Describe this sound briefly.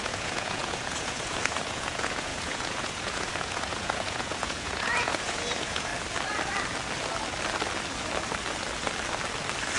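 Steady rain falling, an even hiss full of fine drops.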